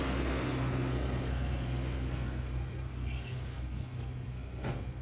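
Low rumble of a motor vehicle running nearby, dying away steadily, with a single sharp click near the end.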